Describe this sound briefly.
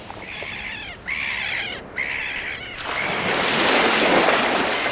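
Baltic Sea waves washing onto a beach.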